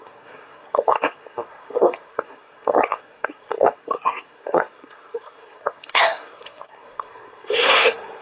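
Close-miked mouth sounds of drinking from a small bottle of yogurt drink: a series of short wet clicks and swallows. About seven and a half seconds in comes the loudest sound, a slurp of spicy instant noodles.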